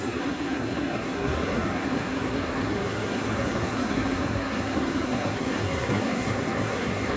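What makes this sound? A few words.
machine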